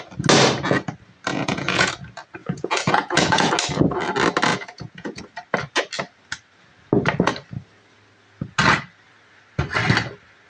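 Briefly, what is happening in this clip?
Football cleats stomping on and beside a toy school bus: irregular thuds and knocks, with the toy clattering under the hits. Single stomps come with pauses between them in the first part.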